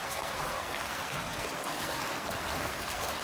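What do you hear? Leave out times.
Small river flowing over a shallow concrete sill and rocks, a steady rush of water.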